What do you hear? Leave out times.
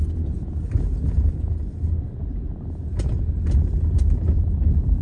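A car driving, with a steady low rumble of engine and road noise and a few faint clicks and rattles over it.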